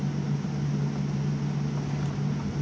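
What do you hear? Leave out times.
Steady cabin noise of a jet airliner taxiing, heard from inside: a constant low hum with an even rush over it, unchanging in level.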